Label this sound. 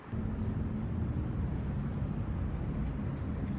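road traffic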